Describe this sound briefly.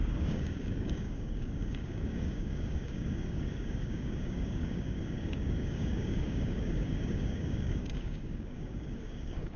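Wind buffeting the microphone of a camera carried in flight on a tandem paraglider: a steady low rumble that swells and eases a little.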